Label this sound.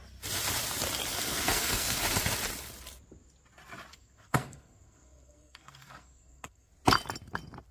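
rocks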